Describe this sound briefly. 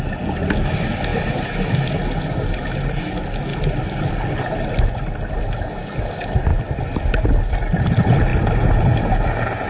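Scuba diver's regulator breathing heard underwater through a camera's waterproof housing.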